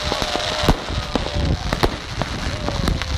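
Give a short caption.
A fireworks display: many sharp bangs and pops at irregular intervals over a continuous low rumble and hiss, with faint whistling tones now and then.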